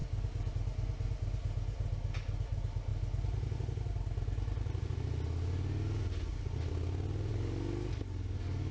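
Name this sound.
motorcycle exhaust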